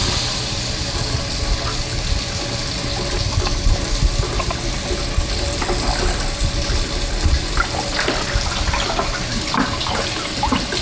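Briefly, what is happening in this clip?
Kitchen faucet running cold water steadily into a sink.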